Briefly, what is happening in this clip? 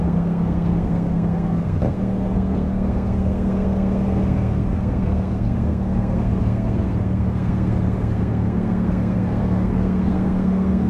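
Yamaha MT-07 parallel-twin engine through an Akrapovič exhaust, running steadily under way at an even road speed.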